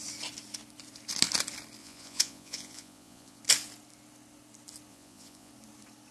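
Handling sounds of matches and a metal match gun: soft rustling and a series of small sharp clicks as a match is taken from a matchbox and loaded into the steel toy pistol, the loudest click about halfway through.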